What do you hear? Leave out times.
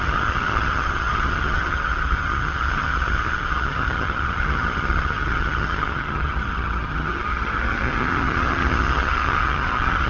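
Polaris Indy snowmobile engine running under way: it eases off and quietens.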